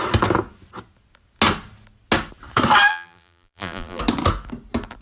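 Clunks and knocks from handling a glass goblet at a coffee maker, about five separate knocks, with a short ringing tone about three seconds in.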